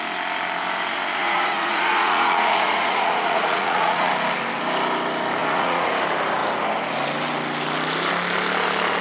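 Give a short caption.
Dirt-track stock car engine running hard around an oval, its pitch rising and falling as it accelerates down the straights and lifts into the turns.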